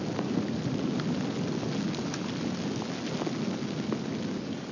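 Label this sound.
wind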